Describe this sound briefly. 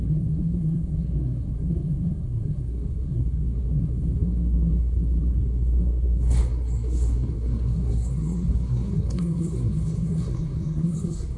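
Steady low machinery hum.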